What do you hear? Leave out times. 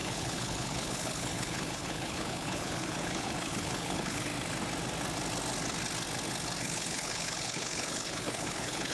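Diesel locomotive engine working steadily under power at the head of a passenger train, heard from an open carriage window along with rail and wind noise.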